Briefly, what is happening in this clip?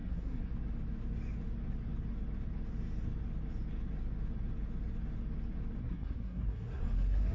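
Scania OmniLink CL94UA city bus under way: a steady low rumble of engine and road noise.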